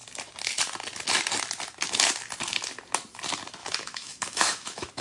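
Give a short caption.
A trading card pack being torn open and its wrapper crinkled, with cards handled.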